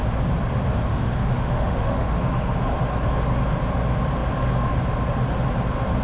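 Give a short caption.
TTC subway train running steadily between stations: a constant low rumble with wheel-on-rail noise and faint steady tones, heard from inside the car.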